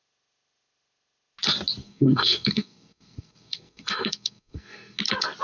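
Dead silence on an online-meeting audio line for almost two seconds as a participant's microphone comes on. Then there are short muffled voice sounds and a scatter of sharp clicks, with speech starting near the end.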